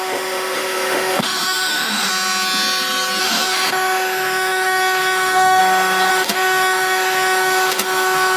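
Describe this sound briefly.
Cordless Makita impact driver driving screws into pine in short bursts.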